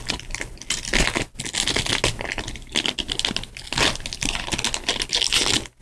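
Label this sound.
card pack wrapper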